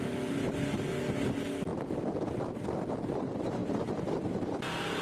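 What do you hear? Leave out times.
Boat engines running as inflatable assault boats get under way and move across the water, with wind on the microphone.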